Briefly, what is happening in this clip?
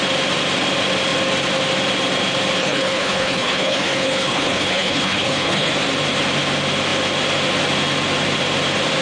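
Toyota Celica TA22's turbocharged 3T-GTE four-cylinder engine running under load on a chassis dyno.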